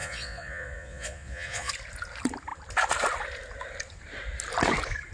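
Pond water splashing and sloshing around a bamboo fishing pole and float, in a few short separate splashes, with one loud sharp splash about five seconds in.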